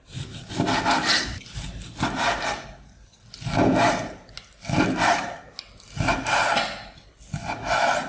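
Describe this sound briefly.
Japanese-style kitchen knife slicing and dicing raw chicken breast on a bamboo cutting board.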